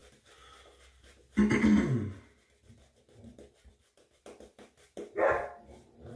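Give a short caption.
Pet dog barking.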